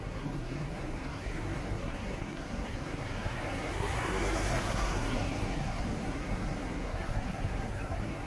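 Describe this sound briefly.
Steady road and traffic noise heard from a moving motorbike: a low rumble of engine, tyres and wind.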